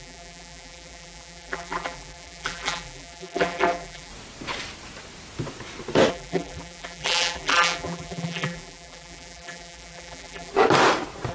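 A plastic repair kit's hot stapler, its power unit and its hard plastic carrying case handled on a workbench: scattered clicks, knocks and rattles with short pauses between them. The loudest is a clatter about ten and a half seconds in.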